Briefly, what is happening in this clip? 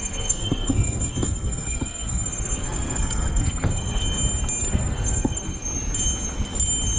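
Mountain bike riding over a dirt singletrack: tyres rumbling and the bike rattling over the rough ground, with a high steady ringing tone that comes and goes.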